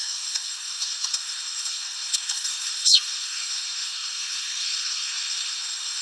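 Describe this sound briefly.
Eurasian tree sparrows and a great tit pecking at sunflower seeds on a feeder tray. Their beaks make bursts of quick taps and clicks as seeds are picked up and cracked, with one louder sharp note late on.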